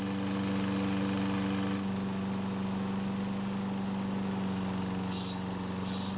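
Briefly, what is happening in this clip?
Troy-Bilt self-propelled mower's small single-cylinder engine running steadily just after starting. A noise comes from the top of the engine, which the owner guesses is a faulty recoil starter or starter pawls.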